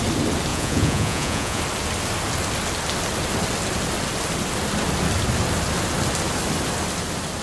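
Steady hiss of rain on a wet road, with a low rumble underneath that swells about half a second in and again past the middle, fading away near the end.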